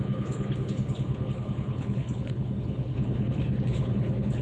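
An engine running at a steady idle: a low, evenly pulsing drone with a faint steady whine above it.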